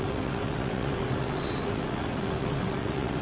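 Steady low hum and hiss of room tone, with no speech. A brief faint high beep sounds about one and a half seconds in.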